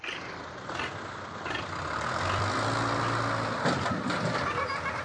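Tractor diesel engine labouring under heavy load, pulling a fully loaded trolley hard enough that its front wheels rear up; the engine note strengthens about two seconds in. A sharp knock comes near four seconds in.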